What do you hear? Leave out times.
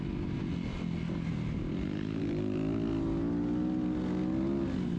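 Dirt bike engine heard on board while riding a dirt trail, its pitch rising and falling over and over as the rider works the throttle and shifts gears.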